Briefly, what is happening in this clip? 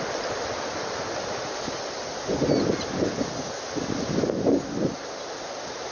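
Wind gusting on an outdoor microphone: irregular low rumbling buffets come and go over a steady hiss, with a few faint bird chirps.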